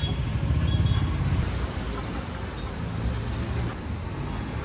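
Road traffic: a vehicle engine running close by over the general noise of a street, a little louder about a second in, then steady.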